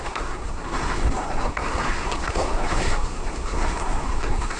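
Old steel roadster bicycle being ridden over a rough dirt track: irregular clicks and rattles from the bike over a steady low rumble.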